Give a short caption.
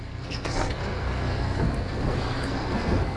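Wind buffeting the microphone over the steady low hum of a fishing boat's engine running.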